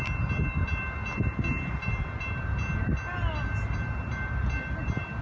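Grade-crossing warning bells ringing steadily with rapid repeated dings, over a low rumble with a few thumps.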